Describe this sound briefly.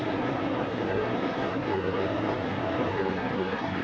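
Nissan Patrol's engine running at a steady speed under way, heard from inside the cabin with road and body noise while driving over snow.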